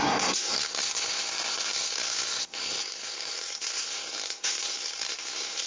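Wire-feed (MIG) welding arc crackling and sizzling steadily while an end cap is welded on. The arc strikes with a couple of clicks near the start, then runs continuously with two short breaks, about halfway and two-thirds of the way through.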